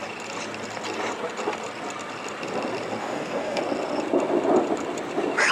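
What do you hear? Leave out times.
Rolling thunder.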